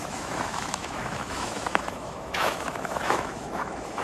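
Footsteps crunching on packed snow, with about three louder crunches in the second half.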